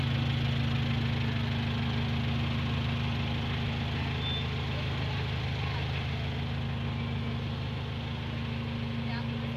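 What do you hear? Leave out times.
The engine of a miniature steam-style zoo train locomotive idling with a steady low hum.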